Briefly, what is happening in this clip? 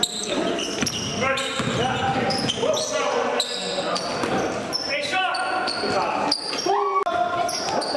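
Live court sound of a basketball game in a large gym: a basketball bouncing on the hardwood floor, with players' voices calling out across the hall.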